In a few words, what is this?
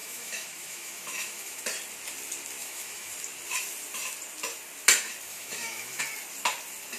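frying pan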